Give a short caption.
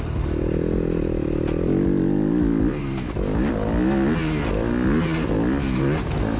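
Yamaha YZ250F motocross bike's four-stroke single-cylinder engine being ridden hard, revving up and down over and over, its pitch climbing and dropping with throttle and gear changes.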